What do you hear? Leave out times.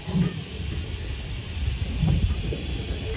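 BR Standard Class 2 2-6-0 steam locomotive 78018 moving off slowly, steam hissing from its open cylinder drain cocks over a low rumble, with a few low thumps.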